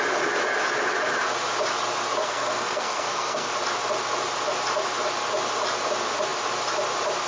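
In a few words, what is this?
ticking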